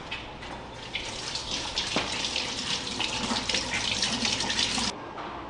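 Kitchen faucet running steadily into the sink while hands are washed under it. It cuts off about four and a half seconds in, and a louder sound starts just before the end.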